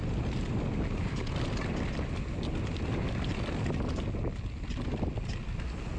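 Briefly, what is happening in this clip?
Mountain bike descending a dirt forest trail at speed: wind buffeting the camera microphone over the rumble of tyres on dirt, with the bike rattling and knocking over the rough ground.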